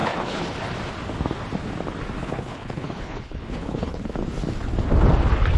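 Wind rushing over the microphone of a skier's helmet-mounted action camera on a downhill run, with skis sliding and scraping over snow. The rush eases off in the middle and builds again near the end.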